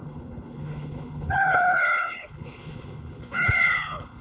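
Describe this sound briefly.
Domestic cat meowing.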